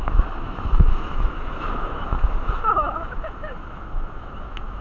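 Rumbling wind and water noise on a microphone held just above the sea surface, with a few dull knocks and a brief faint voice about two and a half seconds in.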